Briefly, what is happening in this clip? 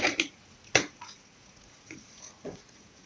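Boiled zobo (roselle hibiscus) leaves squelching as they are squeezed by hand to press out the juice.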